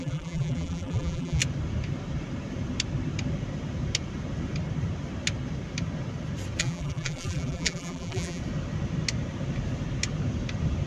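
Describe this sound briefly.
A car driving, heard from inside: a steady low road-and-engine rumble with scattered sharp clicks.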